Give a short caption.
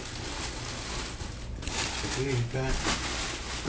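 Clear plastic bag crinkling and rustling irregularly as a pair of shoes is wrapped and packed into a cardboard shoebox.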